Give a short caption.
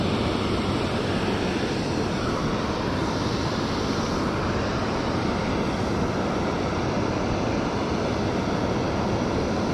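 Steady rushing of water pouring over a concrete spillway weir, with some wind on the microphone.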